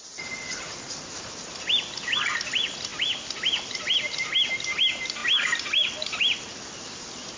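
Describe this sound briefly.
Birds calling in the bush.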